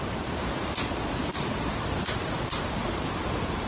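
Four short, sharp clicks at uneven spacing over a near-silent room.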